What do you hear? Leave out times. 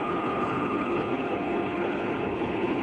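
Steady background hiss and hum.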